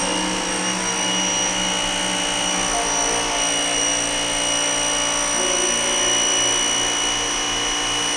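Active VE52 electric pressure washer running on a test bench with a steady, loud high whine. Right at the end the motor cuts out and the whine falls away as it winds down: the auto stop shutting the unit off, which its revised auto cutoff valve is meant to trigger.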